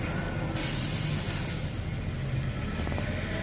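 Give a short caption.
Vehicle noise heard from inside a car on a wet road: a steady low engine hum.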